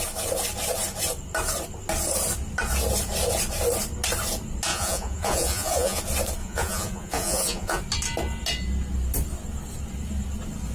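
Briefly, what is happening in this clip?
Metal spoon stirring and scraping thick, reduced milk in a stainless steel pan, with irregular clinks and scrapes against the pan.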